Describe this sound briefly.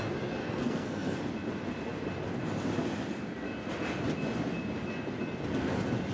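Double-stack intermodal freight train of container-laden well cars rolling past at speed: a steady rumble of steel wheels on rail with irregular clickety-clack from wheels over rail joints, and a faint steady high whine running under it.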